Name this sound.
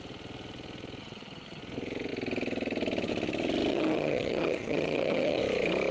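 motorcycle engine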